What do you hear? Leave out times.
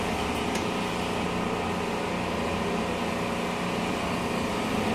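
A steady machine hum holding several tones.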